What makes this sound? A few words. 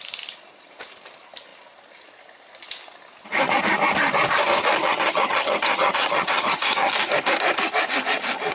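hand tool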